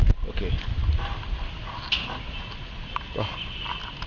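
Short spoken remarks in French ("OK", "Bah") with a low rumble on the microphone and a few clicks at the start, and a thin, steady high tone through the second half.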